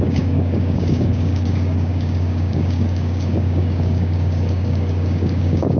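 Steady low drone of a vessel's diesel engine running, with faint clatter above it.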